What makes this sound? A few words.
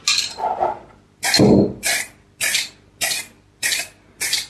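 spray can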